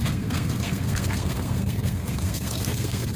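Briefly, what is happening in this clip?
Dogs, a Great Pyrenees among them, playing on grass: faint dog sounds with scattered light clicks over a steady low hum.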